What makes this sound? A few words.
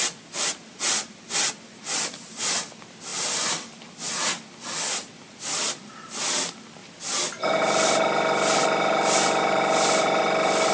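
airbrush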